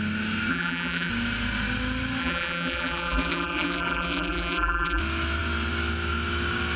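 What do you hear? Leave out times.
Audi S4's twin-turbo V6, tuned to about 1060 hp with twin Garrett GT3082 turbochargers, running a full-load pull on a chassis dynamometer.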